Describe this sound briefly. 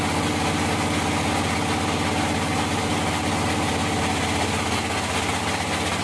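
Log band sawmill running steadily under power, its blade cutting through an old hardwood log.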